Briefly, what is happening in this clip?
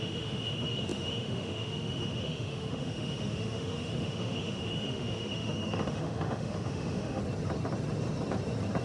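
Tsukuba Express electric train running at speed, heard from inside the driver's cab: a steady rumble of wheels on rail.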